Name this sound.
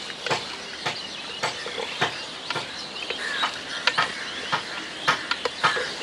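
cooking pot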